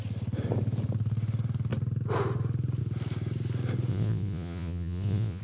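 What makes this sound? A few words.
motorcycle engine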